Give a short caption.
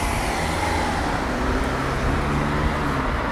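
City street traffic: a steady rumble of cars and trucks driving past.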